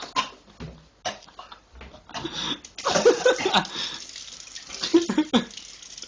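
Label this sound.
water tap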